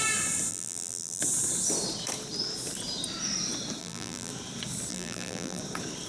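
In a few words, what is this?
insects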